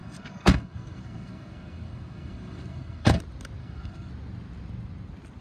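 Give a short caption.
Two car doors of a 2011 Ford Focus SE shut with sharp thuds.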